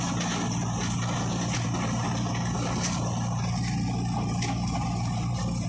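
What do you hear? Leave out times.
MTZ-80 tractor's four-cylinder diesel engine running steadily under load, driving a PTO stalk shredder that chops corn stalks with a constant rushing noise over the engine.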